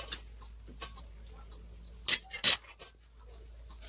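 A metal spoon clinking against ceramic plates: a few soft ticks, then two sharp clinks about half a second apart.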